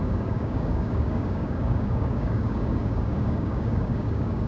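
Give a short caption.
Steady in-cabin engine and road noise from a Hyundai HB20 1.6 automatic cruising on a highway: a low, even hum under a wash of tyre and wind noise.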